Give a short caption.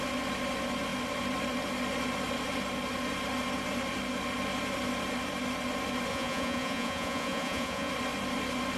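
An engine running at a steady, unchanging idle, with no revving.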